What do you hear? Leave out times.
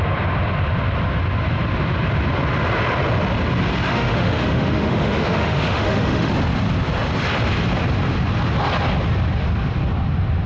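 Jet airliner engines.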